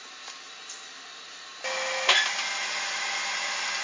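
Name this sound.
handling noise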